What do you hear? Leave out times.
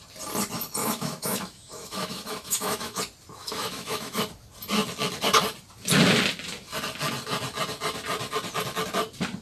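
A knife cutting through the rubber of a car tyre along the bead, in repeated sawing strokes with short pauses between them, as the bead ring is cut away from the sidewall.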